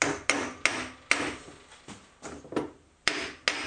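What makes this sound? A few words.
lathe tailstock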